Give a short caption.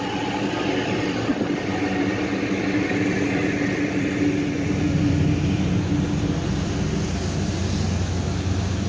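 Car ferry underway, heard from the open deck: a steady low engine hum with the rush of water and wind over it.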